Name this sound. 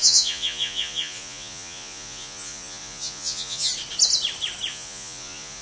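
songbird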